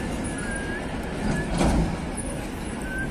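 Steady roadside traffic noise of vehicles on a highway, swelling briefly a little after one and a half seconds in, with a faint thin high tone coming and going.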